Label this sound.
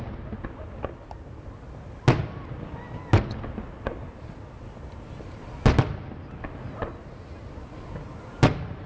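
fireworks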